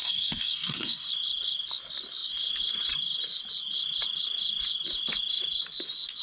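Night chorus of calling insects: a steady high trill with a fast, even chirping pulse of about five a second over it. Scattered light clicks and knocks sound through it, the sharpest near the end.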